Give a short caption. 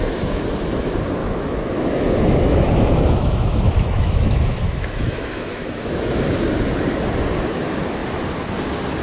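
Ocean surf breaking and washing up the beach in repeated swells, with wind buffeting the microphone.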